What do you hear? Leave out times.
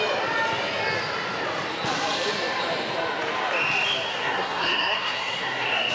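Busy indoor volleyball hall: many voices of players and spectators talking and calling over one another, with thuds of volleyballs being hit and bouncing on the court.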